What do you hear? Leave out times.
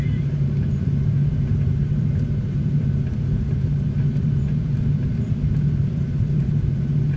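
Cabin noise inside a Boeing 737 as it taxis: the engines and airframe make a steady low hum with a strong drone that holds level throughout.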